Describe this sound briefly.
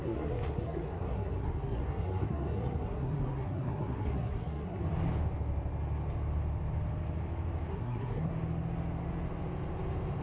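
Gillig transit bus under way: a steady low engine and road rumble.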